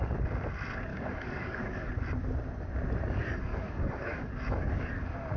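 Wind buffeting the microphone of a camera on a weather balloon's payload in flight: a steady, fluttering low rumble, with a couple of faint short squeaks.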